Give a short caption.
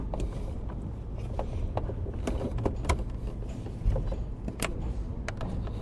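Scattered clicks, knocks and rubbing as a plastic transmission cooler line and its rubber hoses are handled and worked onto their fitting at the cooler.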